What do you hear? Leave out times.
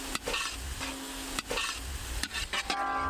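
Chicken and vegetables sizzling in a hot wok while a metal spatula stirs and scrapes them.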